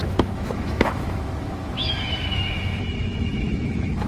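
A hawk gives one long scream about two seconds in, starting high and sliding down slightly before it trails off. Underneath is a steady low rumble, with two sharp clicks in the first second.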